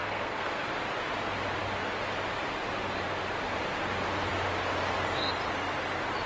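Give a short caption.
Steady rush of river water pouring over a low weir and running through shallow riffles.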